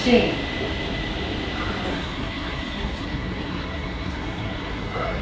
from Houjing Station to Zuoying Station, Sony ECM-MS907, Sony Hi-MD MZ-RH1